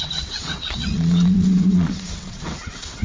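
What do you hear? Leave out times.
Hereford bull bellowing.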